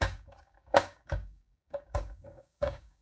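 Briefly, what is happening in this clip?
Plastic Playmobil toy pieces being handled and set down: a string of irregular light clicks and knocks.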